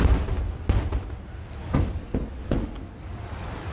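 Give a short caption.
Aerial firework shells bursting: a run of about ten sharp bangs at uneven spacing.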